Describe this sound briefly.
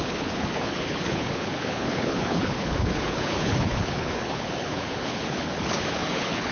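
Choppy sea with waves breaking, and strong wind gusting on the microphone.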